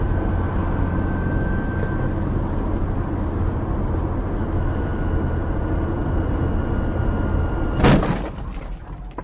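Steady car road and engine noise heard from inside the cabin, cut by one loud bang of a collision about eight seconds in. After the impact the road noise drops away, leaving a few scattered knocks and rattles.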